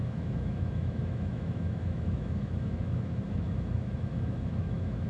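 Steady low machine drone with a faint high steady whine over it, unchanging throughout.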